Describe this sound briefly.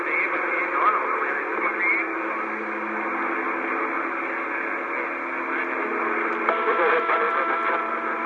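CB radio receiver putting out static.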